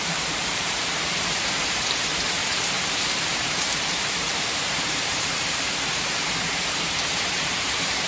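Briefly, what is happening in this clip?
Heavy rain pouring steadily onto asphalt and parked cars: a dense, even hiss of splashing drops.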